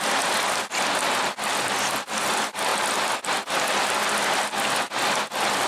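Rain falling steadily as an even hiss. It starts abruptly just after the beginning and drops out for an instant several times.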